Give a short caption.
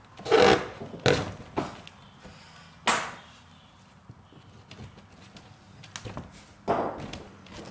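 Hands working stiff birch bark while drawing a spruce-root lashing through the stitch holes: several short scraping, rustling knocks against the bark.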